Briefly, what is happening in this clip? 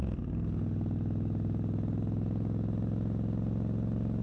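Triumph Scrambler 1200 XC's 1200 cc parallel-twin engine, heard raw from the rider's seat. It runs at low, steady revs.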